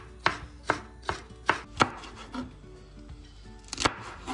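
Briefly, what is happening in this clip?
Chef's knife chopping green bell pepper and a green chili on a wooden cutting board.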